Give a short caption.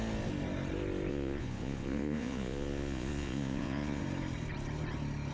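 Dirt bike engine running hard under a rider, its pitch rising and falling over and over as the throttle is opened and rolled off.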